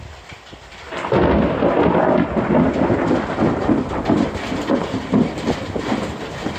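A close thunderclap about half a second in: a sudden loud crack that breaks into a long crackling rumble, slowly fading, over a steady hiss of rain.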